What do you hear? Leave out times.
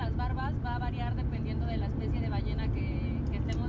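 Steady low road and engine rumble of a moving vehicle, heard from inside the cabin, with a woman's voice talking over it in stretches.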